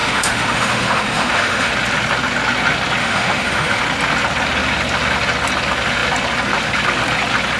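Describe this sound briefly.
Pot of law-oy vegetable soup simmering, a steady bubbling hiss. Three light clicks come through it.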